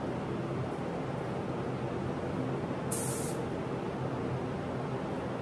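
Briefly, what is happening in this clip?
Spray gun hissing in short bursts as the painter triggers it to lay clear coat.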